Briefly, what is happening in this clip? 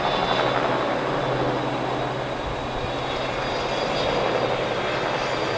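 A low-flying spray aircraft running overhead, its engine giving a steady drone with a low hum throughout. This is the aerial spraying run against gypsy moths.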